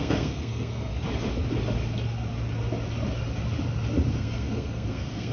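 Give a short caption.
Tobu 8000 series electric train heard from on board as it pulls away from a station, with a low steady hum throughout. There is a short hiss.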